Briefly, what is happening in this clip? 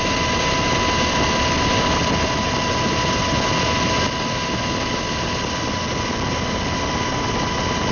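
UH-60 Black Hawk helicopter heard from inside the cabin in flight: steady rotor and turbine noise under a constant high-pitched whine.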